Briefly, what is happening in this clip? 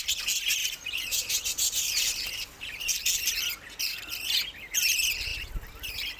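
A flock of budgerigars chattering and chirping without a break, a dense high-pitched twittering with the odd squawk.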